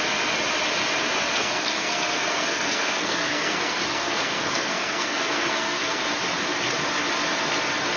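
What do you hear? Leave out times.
Steady rush of water from a creek.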